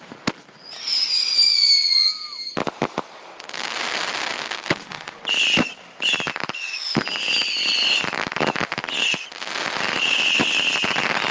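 Consumer fireworks going off: two sharp bangs, then whistles falling in pitch, then a long run of dense crackling and popping with shrill whistles over it.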